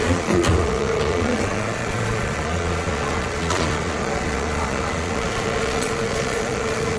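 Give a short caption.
Salvagnini P4 CNC panel bender and its sheet-handling line running a test cycle.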